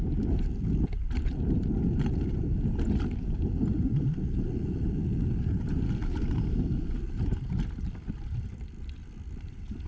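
Wind rushing over an action camera's microphone, mixed with the rumble of mountain bike tyres rolling fast over dirt and rock, with scattered short rattles and knocks from the bike. The sound eases off a little near the end.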